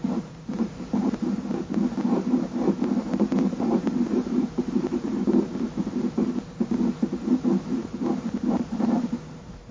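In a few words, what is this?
marker pen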